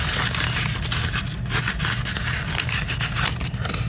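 Paper banknotes rustling and crinkling as they are handled and slipped into a paper cash envelope, with many short light crackles and clicks.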